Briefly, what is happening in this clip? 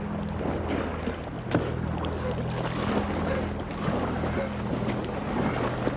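Water sloshing and splashing around a kayaker hauling himself out of near-freezing sea onto the edge of an ice floe, with wind on the microphone.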